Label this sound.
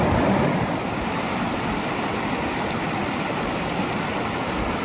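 stream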